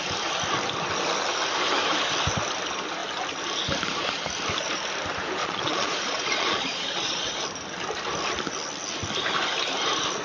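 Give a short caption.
Seawater washing and sloshing among concrete tetrapods, a steady rush of water.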